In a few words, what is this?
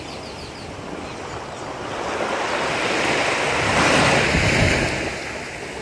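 ocean waves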